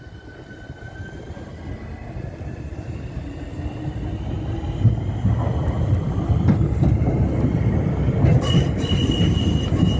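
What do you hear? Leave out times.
Southeastern Class 465 Networker electric train pulling out.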